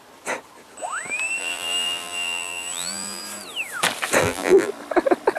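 Electric motor and propeller of a small foam RC plane spinning up with a rising whine, holding steady at full throttle, stepping higher in pitch and then winding down. A quick run of short rustling steps through dry grass follows.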